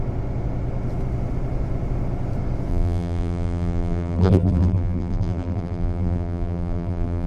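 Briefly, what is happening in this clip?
Onboard running sound of a JR 201 series chopper-control electric train: steady rumble of wheels on rail.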